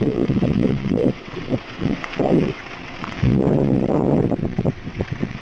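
Wind buffeting the microphone of a handheld camera carried on a moving bicycle, coming in uneven gusts, loudest about midway, with scattered small knocks and clicks from the camera being handled.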